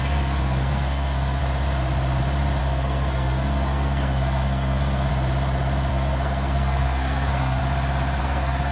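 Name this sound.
motorcycle engine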